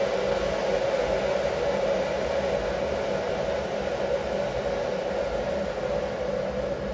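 A household appliance running with a steady whirring hum and a strong midrange drone, easing slightly near the end.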